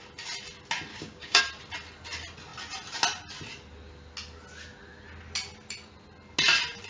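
Metal spoon scraping and clinking against the bottom of an aluminium tray as oil is spread over it, in a series of irregular strokes.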